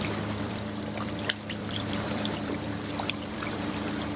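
Water lapping and trickling against a boat's hull, with small drips and splashes, over a steady low hum.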